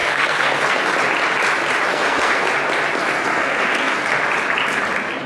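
Audience applauding, the clapping fading away near the end.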